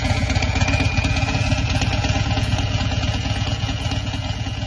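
Motorcycle engine idling just after starting, slowly fading.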